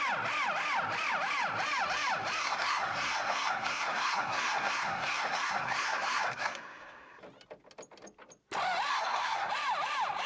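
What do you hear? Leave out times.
Starter motor cranking the UTB 650 tractor's diesel engine on a cold start at −15 °C, a whine that rises and falls with each compression stroke. It comes in bursts.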